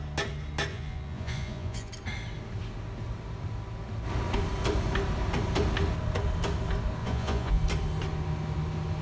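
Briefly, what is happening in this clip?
Hammer blows on an aluminium bike frame to straighten it, correcting warp from welding.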